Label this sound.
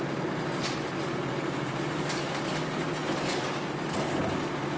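garbage truck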